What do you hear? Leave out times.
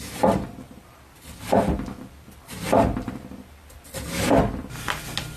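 Kitchen knife chopping cherry tomatoes and watermelon on a wooden cutting board.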